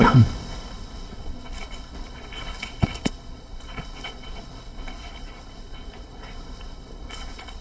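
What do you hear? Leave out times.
Pen writing on paper: faint, irregular scratching strokes as a few words are written out.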